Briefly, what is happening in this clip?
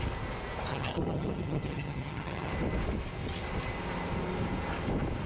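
The 6.7-litre six-cylinder diesel of a McCormick X7.624 tractor running steadily while pulling a five-furrow reversible plough in work, with the rush and rattle of soil turning over the plough bodies and wind on the microphone.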